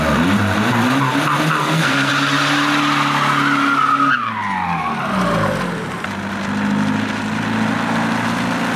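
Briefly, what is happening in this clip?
Volkswagen New Beetle TDI's four-cylinder turbo-diesel, its exhaust broken loose, revving up and down over and over as the car is driven hard in tight turns.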